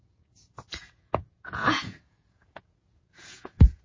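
A woman's mouth and breath sounds: a few small clicks and smacks, a sharp breathy burst of breath about two seconds in, and a short loud thump shortly before the end.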